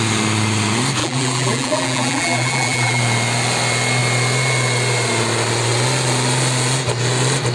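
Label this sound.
tractor engine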